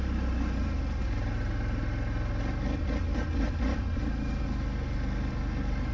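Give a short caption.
Polaris Scrambler 1000 ATV's parallel-twin engine running through shallow water, with splashing from the wheels.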